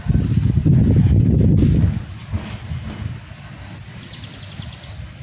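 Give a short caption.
Outdoor ambience.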